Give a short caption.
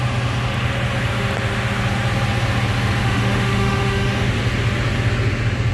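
2007 GMC Denali's V8 engine idling steadily, its A/C compressor not engaging: a fault traced to a 5-volt reference circuit shorted to ground at the refrigerant pressure sensor (code P0532).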